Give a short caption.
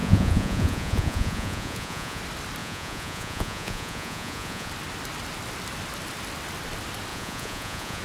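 Thunderstorm: steady rain with rolling thunder.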